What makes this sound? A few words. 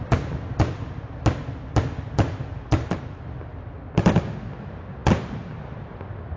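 fireworks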